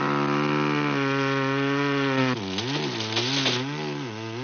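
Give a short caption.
Two-stroke chainsaw cutting into a tree trunk. The engine fades in, runs hard, and dips in pitch under load a few times.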